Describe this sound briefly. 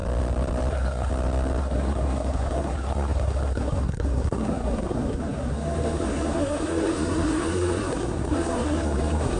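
Kawasaki Ninja 650's parallel-twin engine through an Arrow aftermarket exhaust, heard from the rider's seat. It runs at a steady note.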